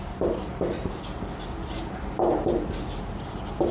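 Marker pen writing on a whiteboard: faint scratching strokes broken by about five short, sharp taps as the tip meets the board.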